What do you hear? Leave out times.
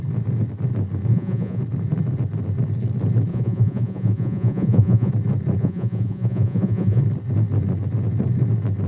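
Audio return from an AN/TPS-25 ground surveillance radar, heard through its loudspeaker: a continuous rough, rapidly fluctuating noise with most of its weight low.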